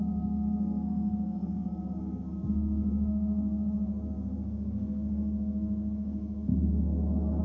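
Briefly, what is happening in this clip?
Large Chiron planetary gong played with a soft mallet.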